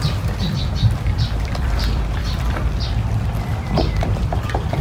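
A cat chewing raw fish: short, crisp chewing sounds repeating about twice a second, over a steady low hum.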